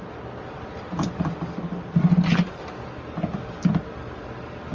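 Plastic grid mounting board being turned on a plastic box, a handful of irregular knocks and scrapes of plastic on plastic. The loudest cluster comes about two seconds in, with a sharp knock near four seconds.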